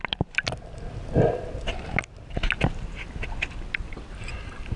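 Sea water and bubbles heard from underwater: a cluster of sharp splashing clicks as the camera goes under, then muffled bubbling about one and a half seconds in and scattered sharp clicks.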